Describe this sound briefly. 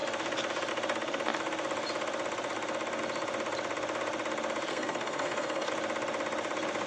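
Small film projector running: a steady mechanical whir with a fast, even clatter from the film-advance mechanism.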